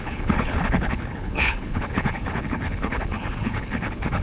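Fishing reel being cranked to bring in a hooked fish, a faint fast ticking of the reel, with one brief louder hiss about one and a half seconds in.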